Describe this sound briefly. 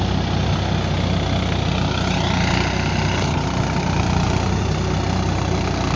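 Massey Ferguson tractor's diesel engine running steadily as it drives through a flooded, muddy paddy field.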